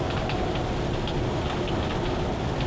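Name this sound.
snowfall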